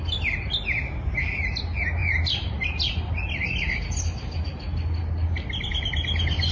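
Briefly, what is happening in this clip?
A chorus of several wild birds chirping and trilling, with many quick high calls overlapping. A low steady rumble runs underneath.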